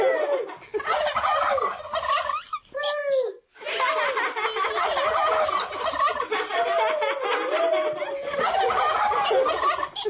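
Turkey gobbling and calling over and over: a run of short calls that rise and fall in pitch, with a brief break about three and a half seconds in.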